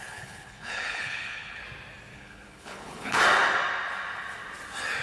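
Three sharp impacts from a karateka's strikes and steps during a kata, each ringing on in a long hall echo. The second, about three seconds in, is the loudest.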